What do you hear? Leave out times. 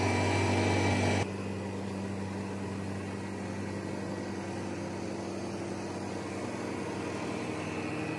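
Steady mechanical hum of food-truck generators and motors running, several steady tones sounding at once.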